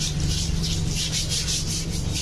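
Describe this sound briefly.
Water running and splashing while green bamboo tubes are scrubbed by hand, rapid rubbing strokes over the flow, with a low steady hum underneath.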